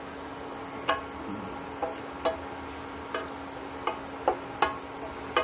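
Chopped garlic frying gently in oil in a stainless steel pan on low heat: a steady sizzle with about nine sharp, irregularly spaced pops and crackles starting about a second in, over a steady low hum.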